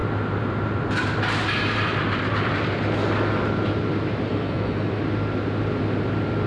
Lentzweiler, Wintger, Luxemburg - Eselborn, industry zone, foundry
An der Fertigungshalle einer Giesserei. Der Klang der Maschinen aus dem Inneren der Halle.
At a construction hall of a foundry. The sound of machines inside.